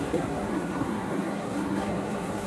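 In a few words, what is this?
hum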